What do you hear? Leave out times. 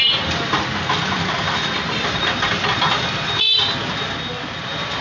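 A vehicle horn honking.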